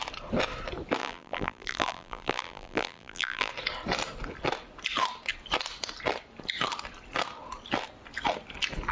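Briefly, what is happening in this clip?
Close-miked biting and chewing of a thin sheet of frozen passion fruit ice.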